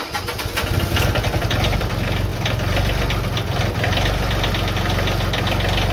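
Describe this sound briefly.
Cub Cadet 7000-series tractor engine starting: a click.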